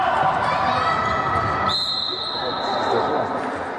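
Indoor basketball in a reverberant gym: a ball bouncing on the wooden court amid voices. About two seconds in, a long, steady, high referee's whistle blows and play stops.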